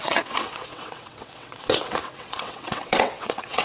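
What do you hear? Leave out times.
Plastic shrink wrap crinkling and tearing in irregular bursts as it is stripped from a trading card box.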